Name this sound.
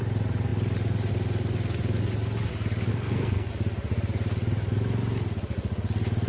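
engine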